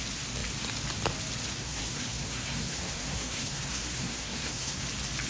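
Steady soft hiss with a few faint ticks and taps as metal tweezers lift butterfly stickers off a sticker sheet and press them onto a paper journal page.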